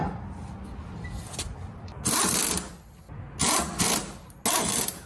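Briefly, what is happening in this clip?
A few knocks as a truck wheel is lifted onto the hub.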